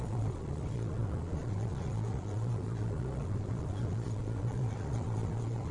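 A red pencil scratching on paper in short back-and-forth colouring strokes, under a steady low hum that is the loudest thing heard.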